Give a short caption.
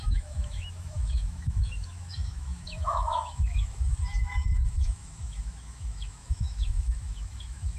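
Outdoor field ambience: an uneven low rumble on the microphone, with many short high chirps and ticks from small birds or insects.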